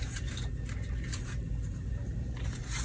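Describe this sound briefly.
Sheets of scrapbook paper and cardstock rustling and sliding over a cutting mat as they are shifted and picked up, in irregular bursts.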